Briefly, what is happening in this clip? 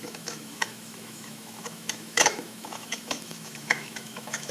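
Packaging being handled during an unboxing: scattered clicks, taps and rustles.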